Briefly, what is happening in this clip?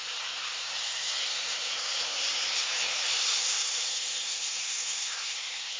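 Electric grinder abrading the metal of a suspension part, prep work cleaning it to bare metal so the TIG welder has a good solid ground. A steady motor whine runs under a harsh grinding hiss that surges louder several times as the tool bears down.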